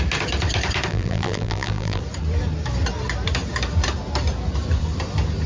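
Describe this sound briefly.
Two metal spatulas chopping and tapping on the frozen steel plate of a Thai rolled ice cream stall.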